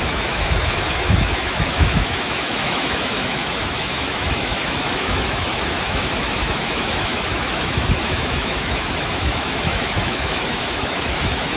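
Heavy tropical-storm rain falling steadily in a dense, even hiss, with a few brief low rumbles of wind hitting the microphone.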